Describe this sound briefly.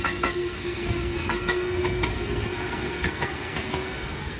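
A JR 221 series electric commuter train passing on the next track, its wheels clacking over rail joints several times over a steady rolling rumble.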